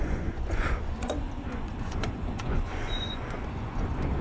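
Steady traffic rumble with a few scattered clicks as the sportbike's fuel tank is closed up. Near the end the motorcycle's electric starter begins cranking the engine.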